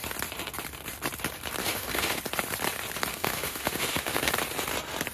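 Small Weco Volcano ground-fountain fireworks spraying sparks with a dense crackle of many quick pops, cutting off suddenly near the end.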